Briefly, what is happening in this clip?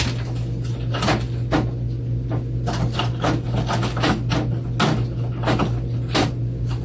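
Irregular sharp plastic clicks and knocks as the red and blue dialysate line connectors are fitted onto a hemodialysis machine's shunt and its door is handled, over a steady low hum.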